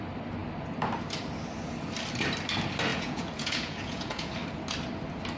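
Air-conditioner control circuit board and its bundled wires being picked up and turned over on a wooden tabletop. A run of knocks and rattles, the loudest about two and a half seconds in, sounds over a steady background noise.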